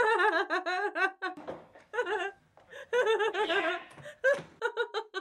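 A woman laughing hard in long, wavering bursts. It breaks off briefly about halfway, then starts up again.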